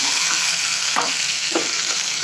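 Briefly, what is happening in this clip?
Potato strips, capsicum and onion sizzling in a sauce-and-honey glaze in a kadai while a steel spatula stirs them, with a few scrapes of the spatula on the pan.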